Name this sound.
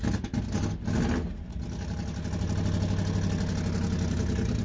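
truck engine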